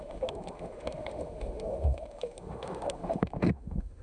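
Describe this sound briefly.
Underwater sound from a camera held just below the surface: low rumbling and gurgling water movement that swells and eases.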